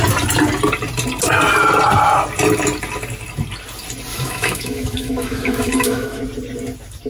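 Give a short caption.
Bathroom tap running into a sink while shaving lather is rinsed off the face by hand, with splashes through the steady rush.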